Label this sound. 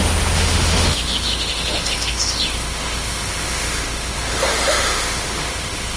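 diesel locomotive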